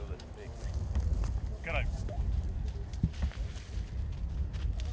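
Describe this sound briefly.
Low wind rumble on the microphone, with scattered rustles and clicks and the faint, indistinct voices of people talking at a distance.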